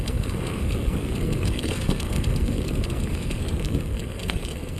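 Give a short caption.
Mountain bike riding fast down a dirt singletrack: a steady low rumble of knobby tyres on dirt and wind buffeting the microphone, with occasional clicks and rattles from the bike over bumps.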